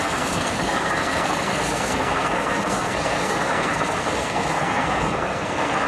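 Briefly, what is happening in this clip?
A steam locomotive hauling a train of coaches approaches and passes.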